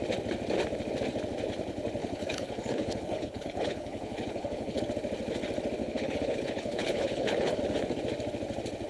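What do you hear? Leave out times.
Motorcycle engine running at low, steady revs while riding slowly over a rocky dirt trail, with scattered knocks and clatter from the wheels and suspension going over the rocks.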